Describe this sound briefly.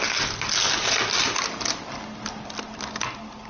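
Paper crinkling and rustling as a folded diamond paper parcel is handled and opened.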